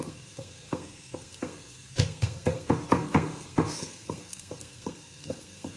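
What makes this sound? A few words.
frying food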